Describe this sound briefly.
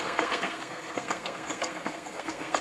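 Hand-built hot-air (Stirling cycle) fan motor running.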